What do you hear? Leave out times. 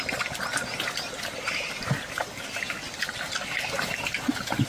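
Pigs slurping and lapping water from a concrete trough, with many small wet splashes and clicks.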